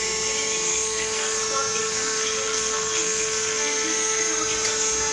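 Rachner R 1000 pile turner's drive running with a steady hum while its platform tilts back down toward level.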